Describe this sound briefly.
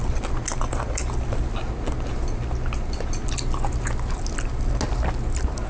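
Close-miked chewing and mouth sounds of a person eating rice and mussels, with many small irregular clicks and crackles.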